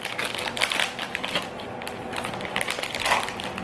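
Clear plastic snack wrapper crinkling and crackling as it is pulled and torn open by hand.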